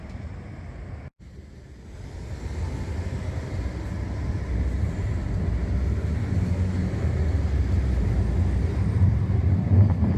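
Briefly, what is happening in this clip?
Kagoshima City streetcars passing close by on street track.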